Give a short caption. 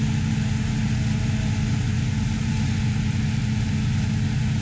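Heavy diesel machinery running steadily at a constant pitch: a Claas Jaguar 870 self-propelled forage harvester chopping corn for silage, with a tractor pulling the forage wagon alongside.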